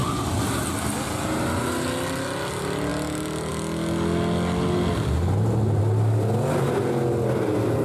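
A Ford Crown Victoria and another sedan accelerate hard side by side in a drag race from the launch. The engine note climbs in steps as they shift up. About five and a half seconds in, a louder, lower engine sound takes over and wavers in pitch.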